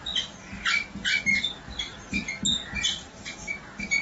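Felt-tip marker squeaking and scraping on a whiteboard as a word is handwritten: about a dozen short, faint, high-pitched squeaks, one per pen stroke.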